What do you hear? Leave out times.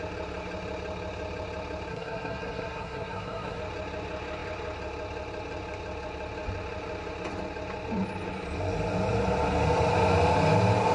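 Dodge Ram pickup idling, heard from beneath the truck.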